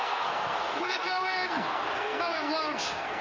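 Football stadium crowd noise reacting to a near miss at goal, with a few voices shouting out over it.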